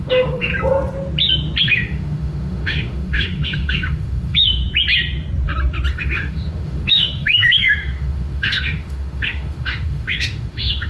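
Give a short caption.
Caged red-whiskered bulbul singing.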